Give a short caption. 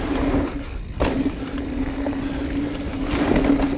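Mountain bike riding fast down a rough, technical trail.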